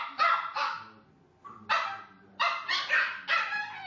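Small dog play-barking while wrestling: sharp, high barks in quick runs, three close together, a pause of nearly a second, then five more.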